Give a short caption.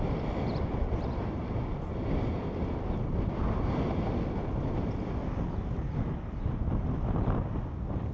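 Wind buffeting a body-worn action camera's microphone while riding a bicycle down a city street.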